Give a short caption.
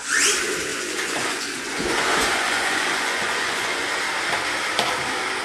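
A spoon stirring and scraping in a metal saucepan, with short clicks.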